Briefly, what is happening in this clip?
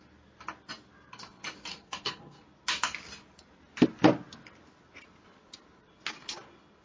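Thin powder-coated GI sheet being handled and flexed on a cutting mat, with a scattered run of sharp clicks and crackles.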